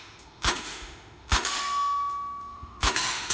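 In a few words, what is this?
gunshot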